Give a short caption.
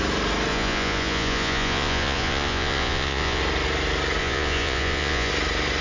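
A steady, unchanging engine-like drone, a motor running at constant speed.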